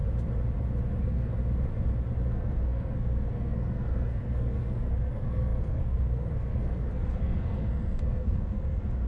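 Scania S500 truck heard from inside the cab while cruising on the highway: a steady, loud low engine and road drone with an even hum.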